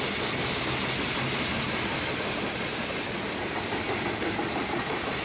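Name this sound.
freight train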